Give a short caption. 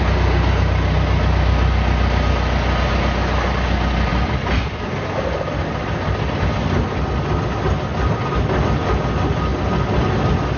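A wooden canal boat's engine running.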